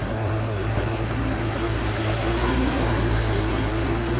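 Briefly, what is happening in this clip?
Caterpillar 312B hydraulic excavator's diesel engine running steadily under load while digging and loading soil, its pitch rising and falling with the work. A few sharp knocks sound over it.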